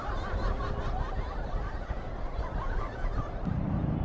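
Wind buffeting a helmet-mounted microphone over the running engine of a moving motorcycle; a steadier low engine hum strengthens near the end.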